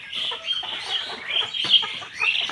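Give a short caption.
A flock of brown chickens clucking and chattering continuously, many short overlapping calls.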